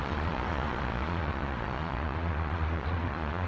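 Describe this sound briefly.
Steady low rumble of distant GEK-class diesel-electric locomotives hauling a ballast train on approach, heard over general outdoor urban noise.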